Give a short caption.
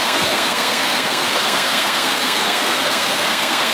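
Stream water running steadily over rocks, a continuous rush.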